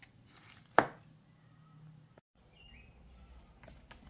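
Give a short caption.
Handling noise: scattered light knocks and clicks of things being moved about.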